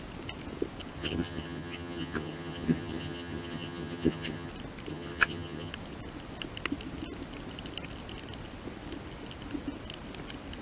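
Underwater reef ambience: a faint, steady low hum with scattered, irregular clicks and pops.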